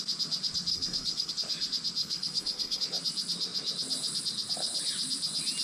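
A calling rainforest animal keeps up a continuous high-pitched pulsing trill, about ten pulses a second.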